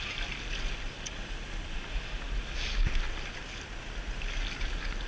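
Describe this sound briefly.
River water running past a rocky bank, with wind rumbling on the microphone.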